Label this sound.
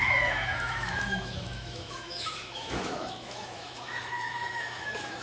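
rooster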